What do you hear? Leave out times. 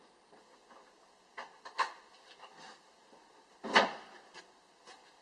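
Wooden knocks and clatter from a plank hut's hinged roof flap being raised and propped open with a wooden pole: a handful of separate sharp knocks.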